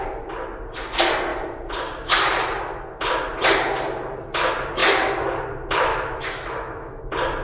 light pole in the park, Torun Poland
recording from inside a large metal light pole
5 April 2011